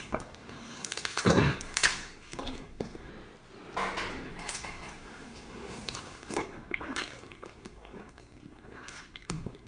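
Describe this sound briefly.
Snow crab leg shells cracking and being pulled apart by hand, with close-up chewing of the crab meat, in irregular crunches and clicks.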